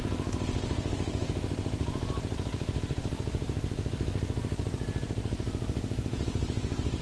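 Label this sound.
engine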